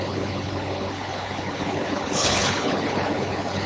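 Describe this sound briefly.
Cosmec Conquest CNC nesting router running with a steady mechanical hum.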